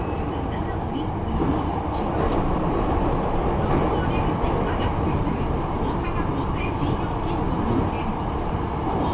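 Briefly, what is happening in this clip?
Electric train accelerating.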